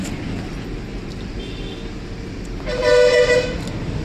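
A vehicle horn sounds once, a pitched blast just under a second long, about three seconds in, over a low steady background rumble.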